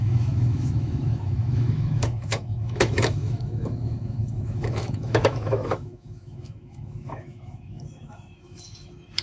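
Canon iP2770 inkjet printer mechanism running with a steady low hum that stops about five and a half seconds in. Sharp plastic clicks and taps come from an ink cartridge being handled.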